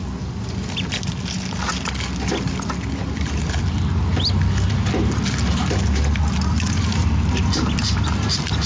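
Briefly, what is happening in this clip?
A brood of ducklings peeping in short, high chirps, with scattered sharp clicks and taps as they feed at the dishes, over a steady low rumble.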